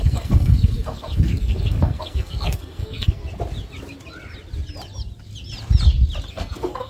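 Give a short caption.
Chickens clucking.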